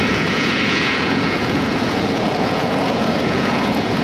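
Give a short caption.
Large jet airliner's engines running loud, a roar with a high whine of several steady tones.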